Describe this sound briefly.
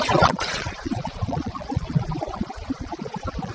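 BMW F800GS parallel-twin engine idling with an uneven low pulsing.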